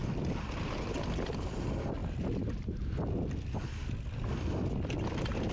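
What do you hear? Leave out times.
Wind rushing over the microphone of a mountain bike descending a dirt singletrack, with tyres rolling on dirt and the steel Orange P7 hardtail rattling and knocking over roots and bumps.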